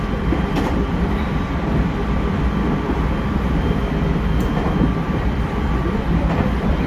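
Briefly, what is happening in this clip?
Hokuetsu Express HK100-series electric train running at speed, heard from inside the front of the car: a steady rumble of wheels on rail with a faint steady whine.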